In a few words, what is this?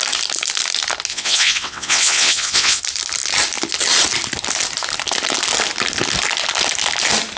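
plastic wrapper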